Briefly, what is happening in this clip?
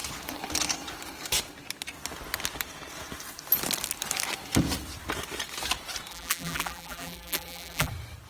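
Coins being pushed through the slot of an honesty box, clinking against each other and dropping inside.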